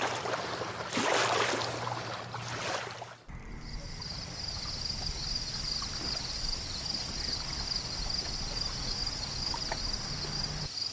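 Soft rushing outdoor noise for the first few seconds. Then, after a sudden change about three and a half seconds in, insects chirring at dusk: a steady high buzz overlaid with repeated pulsed high trills.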